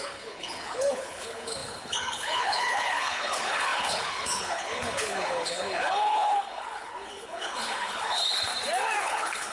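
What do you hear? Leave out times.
A basketball bouncing on a gym's hardwood court amid players' and spectators' voices and shouts, in a large echoing gymnasium.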